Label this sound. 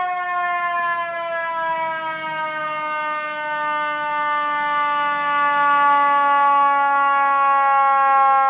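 siren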